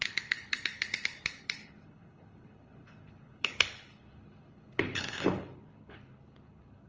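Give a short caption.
Ratcheting RJ45 crimp tool pressing a connector onto network cable.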